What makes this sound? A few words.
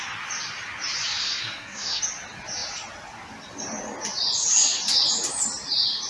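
bird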